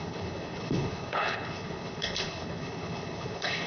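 About five light taps and clicks, scattered and irregular, as a wax figure candle is handled and set down on a table.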